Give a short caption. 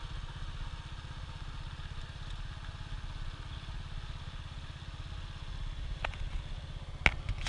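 Boda-boda motorcycle running steadily while carrying a passenger, heard as a low, muffled rumble.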